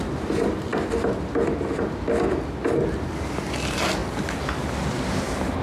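Handling noises of a plastic fuel jug and clothing: a run of short scrapes and clicks over the first three seconds, then one louder scrape about four seconds in. No engine is running.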